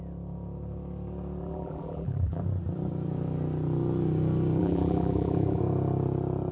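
A motor vehicle engine running and passing close by, growing steadily louder to a peak about four and a half seconds in, then easing off slightly.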